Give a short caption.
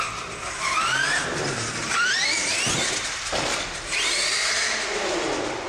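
Small nitro engine of an HPI Savage SS radio-controlled monster truck revving up and down over and over, each burst of throttle a rising whine, echoing off the concrete of a parking garage.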